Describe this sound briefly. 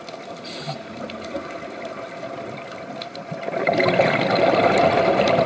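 Scuba diver breathing through a regulator underwater: three bubbling exhales.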